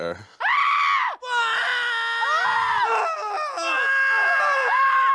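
A man screaming: a brief vocal sound at the start, then a long, loud scream from about half a second in that is held and wavers in pitch.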